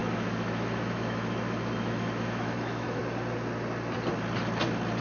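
Diesel engine of heavy earth-moving machinery running steadily at a low, even hum, with a few short sharp clicks near the end.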